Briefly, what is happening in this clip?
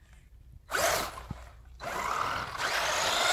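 Battery-powered RC buggy's electric motor and drivetrain whirring in short throttle bursts, its knobby tyres spinning and spraying snow on an icy road.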